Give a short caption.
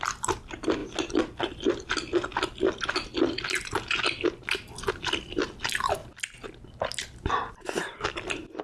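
Close-miked chewing and biting of food.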